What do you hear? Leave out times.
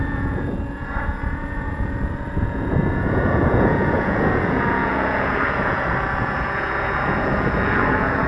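Align T-Rex 700 radio-controlled helicopter in flight: the steady buzz of its spinning rotors and drive.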